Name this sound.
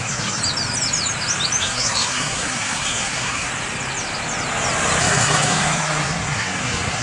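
white-eye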